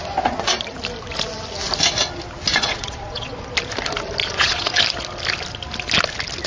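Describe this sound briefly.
Small live fish flapping and splashing in a plastic basin of shallow water as they are emptied from a hand net and handled, with irregular wet slaps and sloshes.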